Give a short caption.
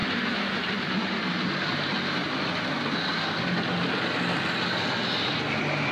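Electric model train running steadily round its track: a continuous whirring of the small motor mixed with the rattle of its wheels and coaches on the rails.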